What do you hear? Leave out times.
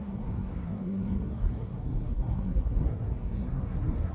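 A steady low engine hum over rumbling outdoor noise.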